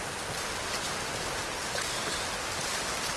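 Steady rain falling, with a few sharp taps scattered through, as of drops striking close by.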